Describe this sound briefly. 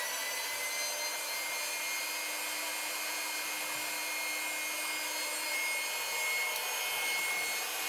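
Electric hand mixer frothing milk in a glass measuring cup.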